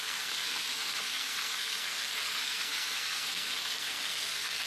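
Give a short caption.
Pieces of fermented mrigal carp (pla som nuanchan) deep-frying in a wok of hot oil, with a steady, even sizzle.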